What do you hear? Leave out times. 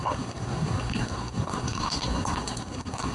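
Hubba Bubba bubble gum being chewed with open-mouth smacking close to the microphone: irregular wet clicks and snaps.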